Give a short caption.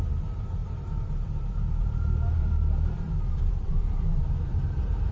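Low, steady engine rumble of a stopped vehicle idling, heard from inside its cabin.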